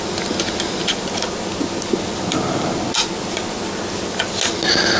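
Scattered small clicks and ticks of the plastic frame and sheet-metal plate of a Sony MiniDisc deck's disc-loading holder being handled and turned over in the fingers. The sharpest click comes a little past the middle, with two more close together near the end.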